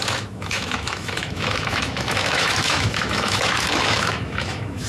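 Clear plastic pocket pages of a trading-card binder crinkling as they are flipped, in irregular rustles that die down near the end.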